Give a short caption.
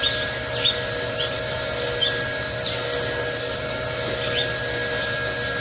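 Newly hatched chicks peeping faintly in an incubator: scattered short, high peeps, some in quick little runs, over a steady hum.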